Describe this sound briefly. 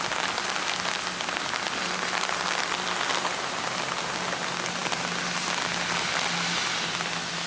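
Passenger train coaches rolling away on broad-gauge track: a steady hiss and rattle of wheels on the rails that fades as the train recedes.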